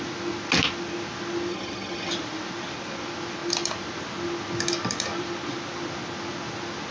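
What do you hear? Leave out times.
Scattered clicks from a computer mouse and keyboard as the software is worked.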